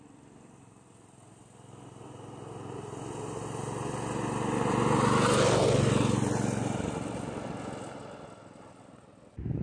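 Predator 212 single-cylinder four-stroke engine on a homemade minibike riding past: it grows louder as the bike approaches, is loudest as it passes about five and a half seconds in, then fades away. The engine is held below full revs because the throttle cable does not pull the throttle wide open, as the builder says. Near the end a sudden rush of wind noise on the microphone comes in.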